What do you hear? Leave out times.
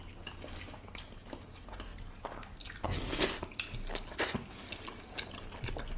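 Close-miked eating sounds: chewing and biting of kulcha bread dipped in curry.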